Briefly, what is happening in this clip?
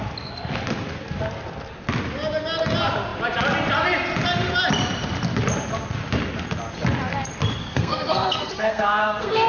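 Basketball game in a large, echoing sports hall: players shouting and calling to each other, with a basketball bouncing on the wooden court and short sharp knocks among the voices.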